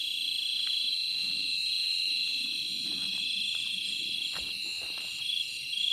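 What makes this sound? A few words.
cricket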